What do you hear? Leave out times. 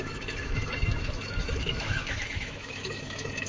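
Water running from a public water-dispensing kiosk's nozzle into a glass bottle, a steady pouring and filling sound.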